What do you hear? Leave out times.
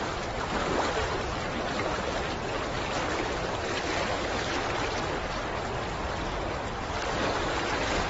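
Flowing stream water, a steady wash that swells and eases slowly.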